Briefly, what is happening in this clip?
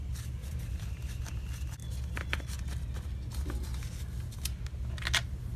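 A paper napkin pressed and dabbed on wet watercolour paper to blot up excess water, soft rustling and light taps, over a steady low hum.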